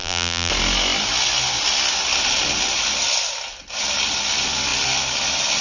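Power wrench running in two long, steady runs with a brief stop about three and a half seconds in, backing out a hub bearing mounting bolt.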